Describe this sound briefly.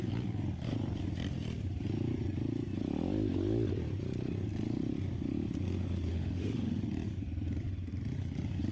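Pitgang 140 XD pitbike's small single-cylinder four-stroke engine running under load as the bike is ridden, its revs rising and falling again and again.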